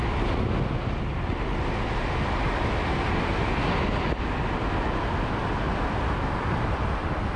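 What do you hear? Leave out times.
Wind rushing over the helmet-camera microphone, with road noise, while riding an electric motorcycle at speed.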